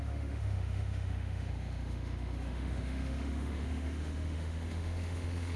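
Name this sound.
car horn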